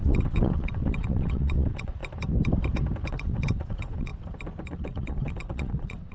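A golf cart rolling over fairway grass: a low rumble with a fast, uneven run of rattling clicks, easing off a little toward the end.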